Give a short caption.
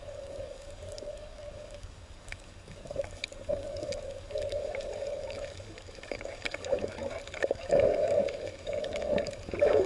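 Muffled underwater sound in shallow water.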